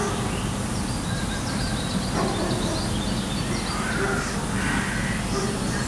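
Crows perched in trees cawing, several short calls spaced a second or two apart, over a steady low background rumble. Faint high chirps are heard in the middle.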